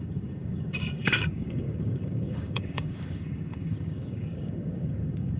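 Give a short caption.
Scattered light clicks and taps of a machete blade and bamboo strips being shaved and fitted together on a wooden block.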